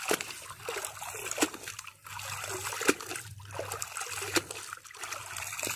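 River water splashing and sloshing as a cloth bag holding live fish is dipped and swished in the shallows, with a string of short splashes. Near the end the bag is lifted out and water streams and trickles from it back into the river.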